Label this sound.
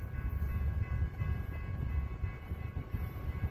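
freight train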